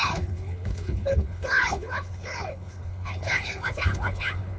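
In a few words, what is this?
children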